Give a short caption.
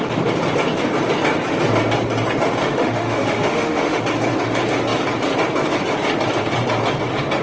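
GCI wooden roller coaster train running over its track: a loud, continuous rumble and clatter of the wheels.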